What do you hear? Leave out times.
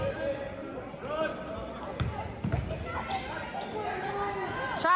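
Basketball game in a gymnasium: a ball bouncing on the hardwood floor and players' footfalls amid the steady talk of spectators.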